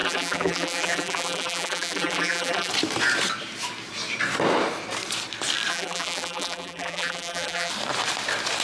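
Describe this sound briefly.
Cardboard mailer box being opened and a drawstring cloth dust bag handled: irregular rustling, scraping and crinkling of cardboard and fabric.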